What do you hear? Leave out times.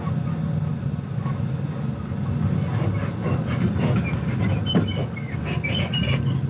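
Low, steady engine rumble and road noise heard from inside a vehicle moving in city traffic.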